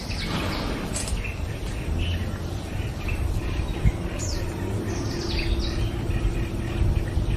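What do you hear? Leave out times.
Wild birds chirping and calling on and off over a steady outdoor background hiss.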